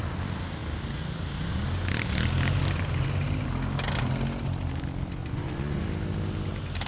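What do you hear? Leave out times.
Quad bike engines revving up and down as they drive through shallow muddy water, with splashing spray.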